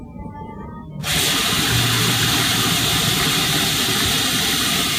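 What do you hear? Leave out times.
Bathroom sink faucet running, water pouring steadily into the basin.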